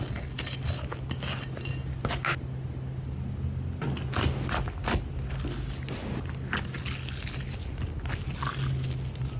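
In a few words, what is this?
slime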